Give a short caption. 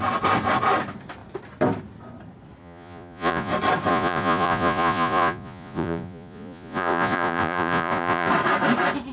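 Hand saw cutting across a weathered wooden plank to length.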